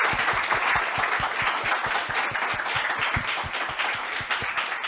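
Audience applauding: dense clapping from many hands that eases off slightly toward the end.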